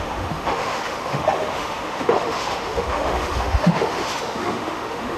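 Splashing from a person swimming in a rock pool, a few irregular splashes from the strokes over a steady rush of water from a small waterfall.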